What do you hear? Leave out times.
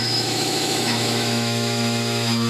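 CNC milling machine's spindle and small end mill cutting 40Kh steel: a steady humming drone made of several pitched tones.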